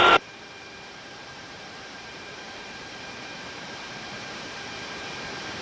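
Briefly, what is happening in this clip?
Marine-band VHF radio receiver hissing with band-limited static, a telephone-like rush, between calls. A short burst comes as the last transmission ends.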